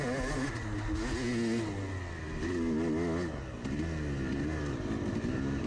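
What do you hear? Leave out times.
Yamaha 250 cc two-stroke dirt bike engine heard on board, revving up and down as the bike rides and climbs a steep hill trail, with the pitch rising and falling continually.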